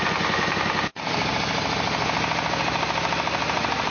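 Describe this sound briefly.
A small single-cylinder stationary engine and the belt-driven rice-milling machinery it powers run steadily together, making a loud, dense mechanical din. It is broken by four momentary dropouts.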